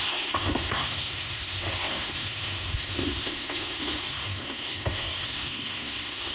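Rice sizzling in a hot nonstick frying pan as it is stir-fried with soy sauce, with a steady hiss and scattered scrapes and taps of the spatula against the pan.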